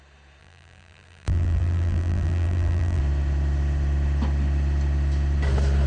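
The fading rumble of an artillery gun's shot dies away for about two seconds, then a sudden cut to a loud, steady low engine hum, with a short burst of clattering near the end.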